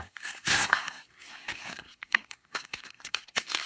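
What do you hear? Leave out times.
A Yu-Gi-Oh! booster pack's wrapper being torn open and crinkled by hand, in irregular rips and crackles.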